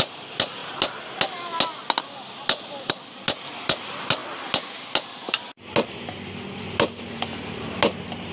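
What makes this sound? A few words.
hammer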